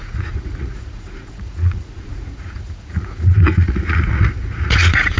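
Wind rumbling on the microphone of a handlebar-mounted action camera, then loud knocks and rubbing from about three seconds in as the camera is handled.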